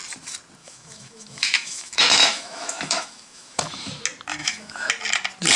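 Small metal clinks and knocks as bolts and the vacuum motor's housing are handled during reassembly: a few separate knocks, the loudest about two seconds in.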